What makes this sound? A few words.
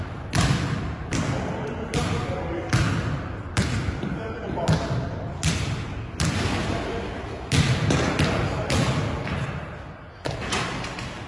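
basketball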